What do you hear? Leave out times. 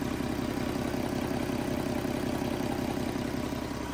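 2019 PACCAR MX13 12.9-litre inline-six diesel engine idling steadily on an engine stand, out of the truck.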